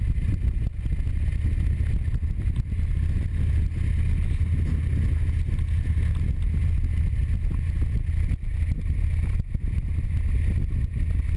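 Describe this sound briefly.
Motorcycle engine running at road speed with wind rushing over the microphone, a steady low rumble throughout.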